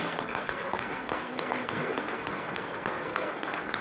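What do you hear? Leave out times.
Audience applauding: many hands clapping together, slowly thinning out and getting quieter.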